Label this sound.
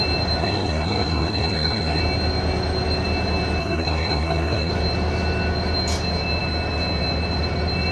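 diesel locomotive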